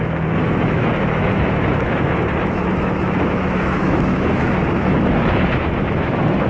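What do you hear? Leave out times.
Wind rushing over the microphone of a moving motorcycle, a loud steady rumble, with the motorcycle's engine running at a steady cruising speed underneath.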